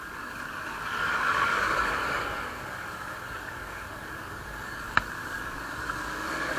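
Road noise from a motorcycle ride on a wet road: tyres hissing on wet tarmac as the bike slows, with passing traffic swelling up twice, the second time as a bus goes by near the end. A single sharp click comes about five seconds in.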